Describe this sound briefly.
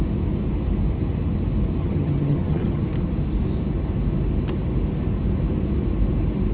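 Steady low rumble inside the cabin of an Airbus A320 as it taxis, its jet engines at idle.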